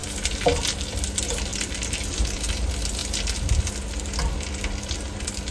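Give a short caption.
Slices of sucuk sausage frying in a steel pan on a gas hob: a few sharp clacks as the slices are put into the pan.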